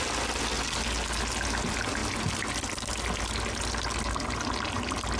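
Thick blended tomatillo salsa verde being poured into a pot of browned chicken and zucchini: a steady pour, with scattered small ticks and splatters throughout.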